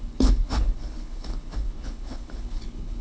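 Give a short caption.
Chef's knife cutting slits into a whole raw eggplant.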